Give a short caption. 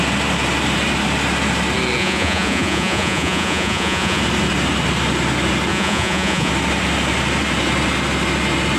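Engine of a large mobile boat hoist (travel lift) running steadily under power, a loud continuous low hum with no change in speed.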